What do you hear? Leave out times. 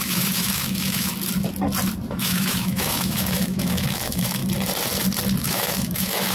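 Clear plastic packaging bags crinkling and rustling in irregular bursts as hands handle them and pull a silicone pop-it phone case out.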